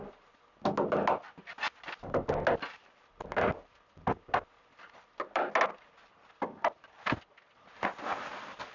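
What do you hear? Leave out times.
Irregular knocks, thuds and rustles of a sheet of foil-faced bubble insulation being unrolled, handled and fixed up against a wall.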